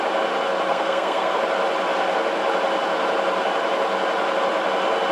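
Metal lathe running under power feed during a thread-cutting pass, its carbide tool cutting a 3 mm-lead thread on a 24 mm steel shaft. A steady mechanical hum and gear whine with a few held tones, unchanging throughout.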